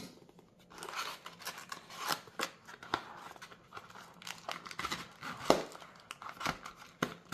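Scissors snipping open the wrapping of a booster box in a run of short, irregular cuts, with the plastic wrap crinkling between snips.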